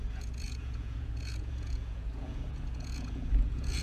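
Low steady rumble of a fishing boat's engine and wind at sea, with a few short splashy hisses and one dull thump about three and a half seconds in.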